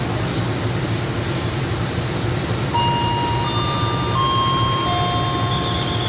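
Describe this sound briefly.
Heavy rain pouring down, a loud steady hiss.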